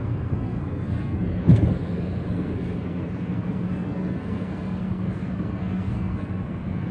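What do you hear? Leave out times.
Steady road and engine noise heard from inside a moving car's cabin, a low drone with a constant hum.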